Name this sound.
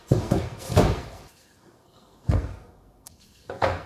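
panel knocks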